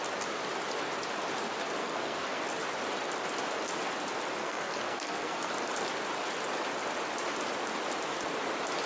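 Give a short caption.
Steady rain falling on wet ground and puddled pine needles, an even hiss dotted with many separate drops ticking and splashing.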